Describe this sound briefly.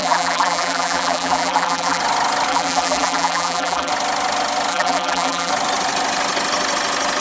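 Ford Figo's TDCi diesel engine idling steadily with its diesel clatter, heard close to the open oil filler neck.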